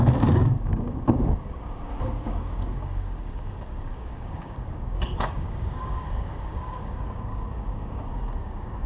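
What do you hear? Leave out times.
Wind and road rumble on the microphone of a camera riding on a moving bicycle.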